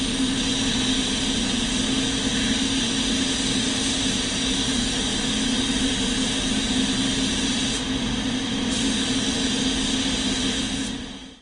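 Gravity-feed paint spray gun hissing with compressed air while spraying, over the steady rush and hum of the spray booth's ventilation fans. It cuts off suddenly near the end.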